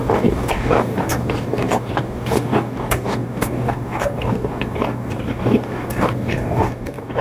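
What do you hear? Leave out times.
A person chewing a mouthful of food close to a clip-on microphone.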